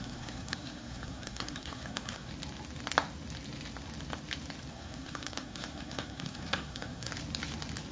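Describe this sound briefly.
Fried rice crackling with scattered pops in a hot nonstick pan.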